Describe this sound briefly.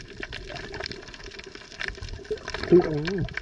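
Seawater splashing and sloshing, with many irregular splashes.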